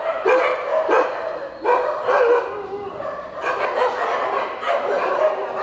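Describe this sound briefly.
Several caged dogs barking and yelping over one another in a dense, unbroken chorus.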